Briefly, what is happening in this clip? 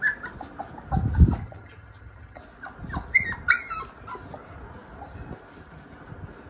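Puppy whimpering in short, high, falling whines, in little clusters.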